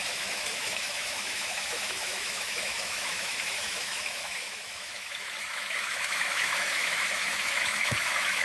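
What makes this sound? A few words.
running water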